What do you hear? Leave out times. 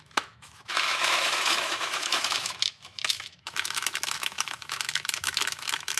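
Candy packaging handled and opened and chewy candies tipped into a bamboo platter.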